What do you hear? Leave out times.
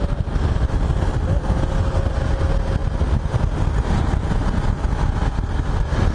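Yamaha XTZ 250 Ténéré's single-cylinder engine heard from the rider's seat over a steady low riding rumble.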